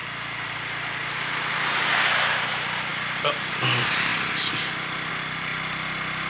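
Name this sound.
scooter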